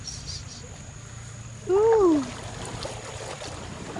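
A person's single drawn-out "ooh", rising and then falling in pitch, about two seconds in, over a steady low background rumble.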